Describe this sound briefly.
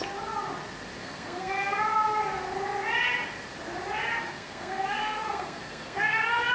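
A cat yowling over and over when left alone.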